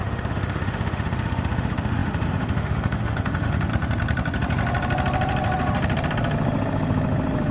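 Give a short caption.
Two-wheel walking tractor's single-cylinder diesel engine running close by with a steady, rapid beat as it pulls a loaded trailer.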